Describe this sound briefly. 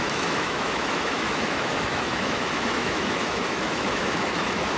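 Stream water rushing steadily.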